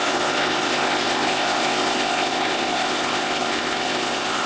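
Flex 24V brushless 3-speed impact driver hammering steadily as it drives a bolt into a wooden beam: a loud, dense, even rattle of rapid impacts that cuts off abruptly at the end.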